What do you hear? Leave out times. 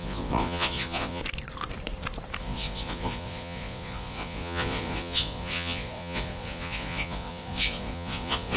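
Close-up mouth sounds of someone eating soft dessert cake: quiet chewing with many short, wet clicks and smacks scattered irregularly, over a faint steady hum.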